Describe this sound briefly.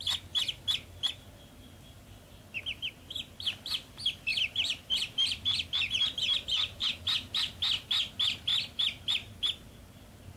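Domestic ducklings peeping.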